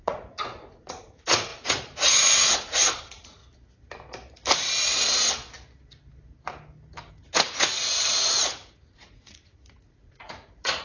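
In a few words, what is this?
impact wrench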